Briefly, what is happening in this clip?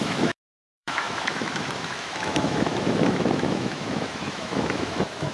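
Steady noisy rumble and hiss of outdoor pitch-side ambience, typical of wind on the camera microphone.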